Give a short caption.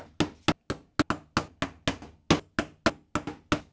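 Claw hammer driving tapered horseshoe nails into a wooden work board. Two soft taps.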